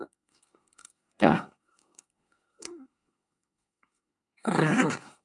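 Small dog growling in short bursts, four times, the longest near the end: the dog is annoyed at being handled while its arm is pushed back into its pajama sleeve.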